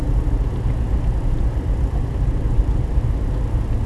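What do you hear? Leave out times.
Car driving on a paved road, heard from inside the cabin: a steady low rumble of engine and tyres.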